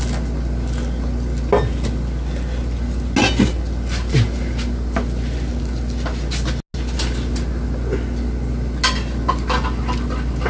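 Kitchenware clinking and knocking: a few sharp knocks of pots and utensils, then a run of light scraping and rattling near the end, over a steady low hum.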